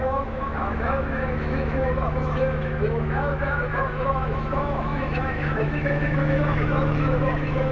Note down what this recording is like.
British Motorcycle Grand Prix 2018 ... moto grand prix ... qualifying two ... national pits straight ... lavalier mics clipped to baseball cap ...